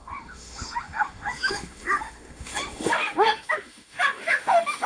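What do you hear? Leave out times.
Dogs barking and yipping in quick, uneven runs, mixed with high, falling whining yelps.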